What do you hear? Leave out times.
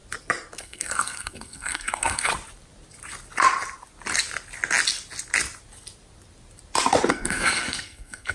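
Pink slime being pulled out of its plastic cup and squeezed by hand.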